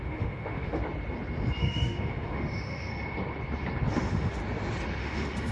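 Heavy truck hauling a lowboy trailer loaded with an old subway car: a steady, uneven low rumble from the diesel engine and rolling rig, with a faint steady high whine over it.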